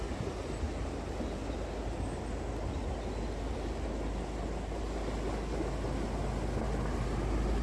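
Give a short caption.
Cars wading through a flooded ford.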